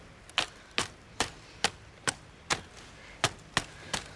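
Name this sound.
bamboo weaving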